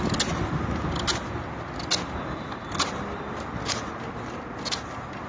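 Scandi-ground Morakniv Robust knife blade shaving wood while whittling a point on a stick: short, sharp scraping cuts about once a second.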